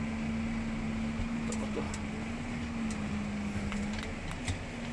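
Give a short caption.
Valtra N143 HiTech tractor's diesel engine running steadily under load, heard from inside the cab, its pitch rising and falling slightly with the throttle.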